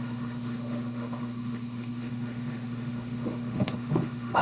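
Steady low hum under the faint sizzle of chopped garlic frying in oil in a wok over a gas burner, with a few light clicks and a short louder burst near the end.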